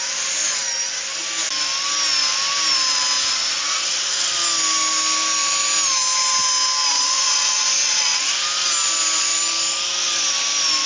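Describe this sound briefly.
Electric angle grinder fitted with a sanding pad, running and sanding pallet-wood boards: a steady abrasive hiss with a motor whine that wavers in pitch as the pad is pressed on and eased off the wood.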